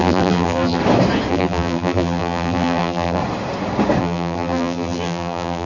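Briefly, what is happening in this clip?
Interior of a 117 series electric train running.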